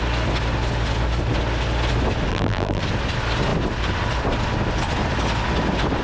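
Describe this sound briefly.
Massey Ferguson 178 tractor running steadily under load as it pulls a New Holland Hayliner 317 small square baler that is baling hay, with many short clicks and knocks from the baler over the steady engine.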